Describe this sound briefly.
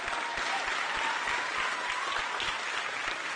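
Audience applauding, a dense run of many hands clapping.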